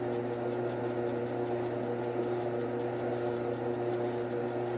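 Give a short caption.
Grizzly G9972Z 11x26 bench lathe running steadily under power during thread-cutting passes, a continuous motor hum with a few held tones from the drive and gears.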